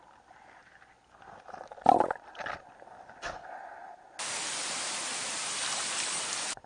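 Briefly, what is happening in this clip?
River water rushing and churning against a camera held underwater.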